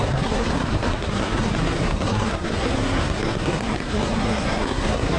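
Heavy tropical-storm rain falling, mixed with fast-running floodwater from an overflowing stream, a steady even hiss.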